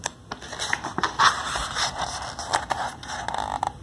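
Paper page of a picture book being turned by hand: a couple of light clicks, then paper rustling and sliding for about three seconds.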